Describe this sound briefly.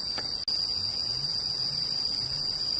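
Steady chorus of insects around the pond, a constant high-pitched drone.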